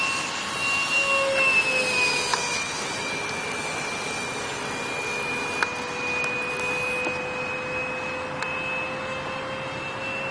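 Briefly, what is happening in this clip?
Electric ducted fan of a radio-controlled Mirage 2000 model jet whining in flight, one steady high-pitched tone with overtones.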